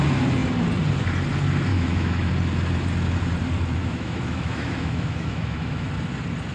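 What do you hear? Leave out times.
Two-ton diesel truck engine heard from inside the cab, running steadily.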